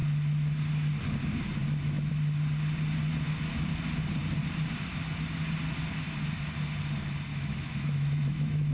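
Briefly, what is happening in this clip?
Toyota Tacoma off-road truck's engine running hard at speed on a dirt road. Its note holds steady and steps up in pitch several times.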